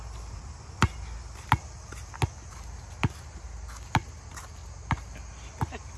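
Basketball being dribbled on a hard outdoor court: a slow, steady dribble of nine bounces, about one a second.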